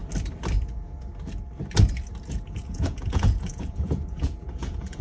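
Gear lever and new shift cables of a Daewoo Matiz being worked through the gears: a run of irregular clicks and knocks, the loudest about one and a half seconds in, over a faint steady hum.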